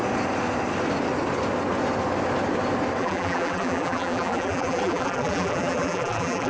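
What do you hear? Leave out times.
Inside a city bus on the move: the steady drone of its engine and drivetrain with road noise, carrying a steady whine.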